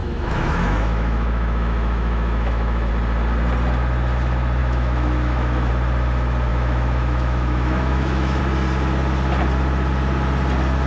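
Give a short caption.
Diesel engine of heavy construction equipment running steadily.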